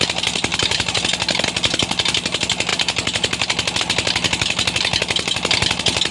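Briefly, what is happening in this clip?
Single-cylinder Peter (Petter-type) diesel engine running steadily under load, driving a tube-well pump by a flat belt, with a rapid, even beat of exhaust pulses.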